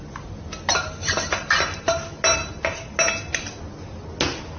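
Steel spoon tapping and scraping against a bowl and the rim of a stainless steel saucepan: a quick run of ringing metal clinks, about a dozen, starting about half a second in and ending near the end, as ground rice paste is knocked out of the bowl into the milk.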